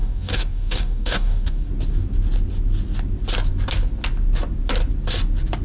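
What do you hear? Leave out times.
A large deck of oracle/tarot cards being shuffled by hand: a run of irregular short flicks and slaps as the cards are worked between the hands.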